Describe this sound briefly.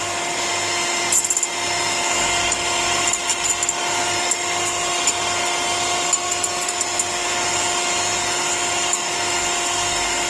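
Electric hand mixer running at a steady speed, its twin beaters whipping egg whites into a white foam in a glass bowl. The motor gives a steady whine.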